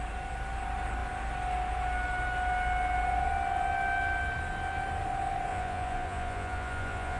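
Outdoor tornado warning siren sounding a test, one steady wailing tone. It swells louder around the middle and then eases back.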